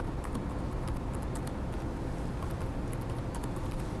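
Computer keyboard being typed on: irregular, fairly faint key clicks over a steady low hum.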